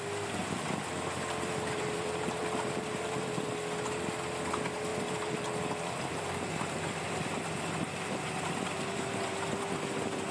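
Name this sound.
boat motor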